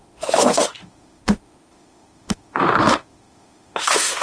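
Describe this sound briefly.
Close-up handling of makeup: separate scrapes, taps and clicks on plastic cases.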